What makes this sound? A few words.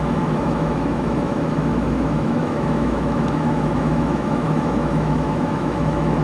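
gelato machine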